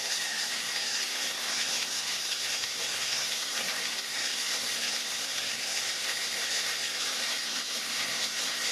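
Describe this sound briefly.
Small angle grinder running without pause as its disc cuts through the steering-lock housing on a VW Golf MK4's steering column.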